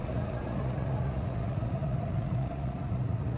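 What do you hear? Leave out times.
Several go-kart engines running together as the karts lap the track, a steady drone.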